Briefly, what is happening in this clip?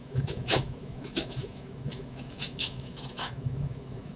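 A spoon scraping seeds out of zucchini strips and knocking against a plastic cutting board: irregular short scrapes and taps.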